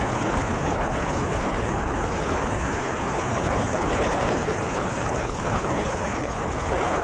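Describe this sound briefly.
Freefall wind rushing over the camera microphone during a tandem skydive: a loud, steady rush of noise that briefly drops out a few times.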